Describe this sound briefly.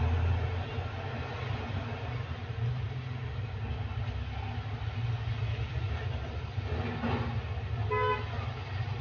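Road traffic.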